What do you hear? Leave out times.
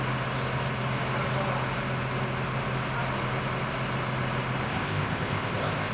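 Concrete pump truck's diesel engine running steadily with a low, even hum, over general street noise.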